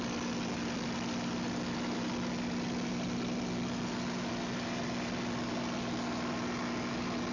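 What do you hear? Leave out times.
P-51 Mustang's Packard Merlin V-12 engine and propeller running at a steady cruise drone, heard from inside the cockpit.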